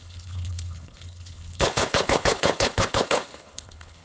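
CMMG Banshee AR-style pistol in 4.6x30mm firing a fast string of about a dozen semi-automatic shots, about eight a second, starting about two seconds in: a magazine dump.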